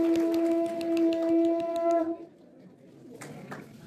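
Conch shell (shankha) blown in one long, steady note that stops abruptly a little over two seconds in, followed by quieter room noise.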